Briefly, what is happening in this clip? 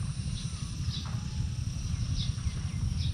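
Outdoor ambience.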